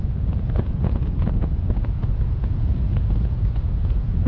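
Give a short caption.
Wind buffeting the microphone of a camera mounted outside a car moving at road speed: a loud, steady rumble, with many irregular sharp taps of raindrops striking the camera.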